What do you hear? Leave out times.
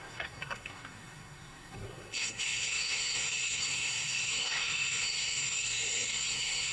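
Firefighter's compressed-air breathing apparatus set under its routine check: a soft hiss of air and a few handling clicks.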